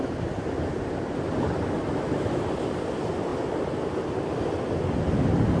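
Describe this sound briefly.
Heavy sea surf breaking and washing over rocks in a steady rush of white water, swelling in surges.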